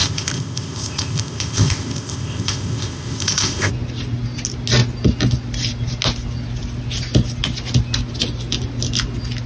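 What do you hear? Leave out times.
Fingernails picking and peeling the paper release backings off small foam adhesive dimensionals: faint scattered clicks and scratches.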